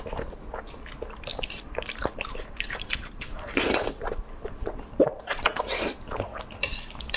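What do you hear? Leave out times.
Close-miked eating: wet chewing and lip smacks on braised meat.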